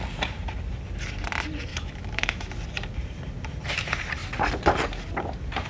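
Paper rustling and crinkling as the pages of a large picture book are turned and handled, with a few light taps and scrapes.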